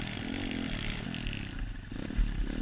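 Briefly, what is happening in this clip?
A 125cc pit bike's single-cylinder engine being ridden off-road, its pitch rising and falling over and over as the throttle is opened and closed, with wind on the microphone and a few sharp knocks from the rough ground.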